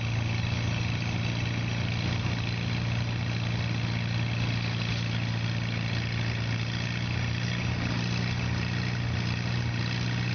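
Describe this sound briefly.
Antique tractor engine running steadily under load as it pulls a weight-transfer sled, a continuous low drone.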